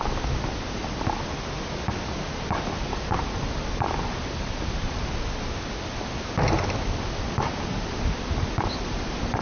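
Basketball bouncing on a hard court: four sharp thuds a little over half a second apart, then after a pause four more, spaced unevenly.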